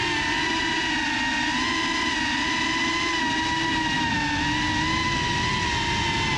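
Geprc FPV quadcopter's brushless motors and propellers whining steadily in flight, the pitch wavering slightly with the throttle.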